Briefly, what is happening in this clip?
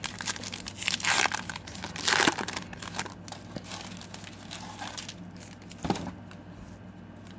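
A foil trading-card pack wrapper being torn open and crinkled by hand.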